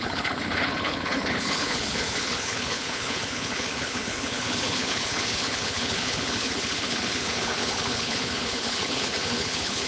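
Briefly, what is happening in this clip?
Motorised corn sheller running steadily while ears of corn are fed through it: a continuous mechanical noise from the machine as it strips the kernels and throws out broken cobs.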